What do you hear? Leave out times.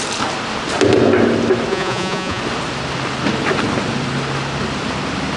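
A cargo strap being handled and thrown over a tarped load on a flatbed trailer: a handful of sharp clicks and knocks from the strap and its hardware.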